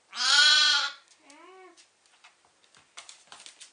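A day-old lamb bleating: one loud call, then a shorter, softer one. Near the end comes a run of light taps.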